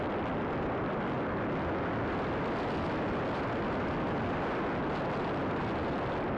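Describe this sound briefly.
Steady, loud rush of airflow over the onboard camera's microphone on a Hobby King Deamon 2000 RC glider in flight, mixed with the noise of its spinning propeller.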